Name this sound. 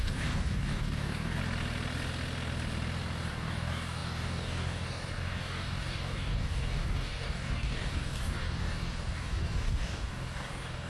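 4x4 engine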